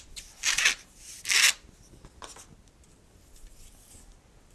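Short rubbing and scraping noises as a long T8 LED tube is handled and fitted into a fluorescent fixture's lampholders, the two loudest in the first two seconds, then fainter scrapes.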